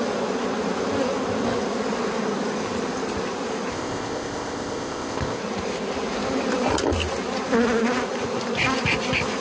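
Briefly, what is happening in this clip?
Wild honeybee colony buzzing as a low, steady hum, with a few short knocks and handling noises.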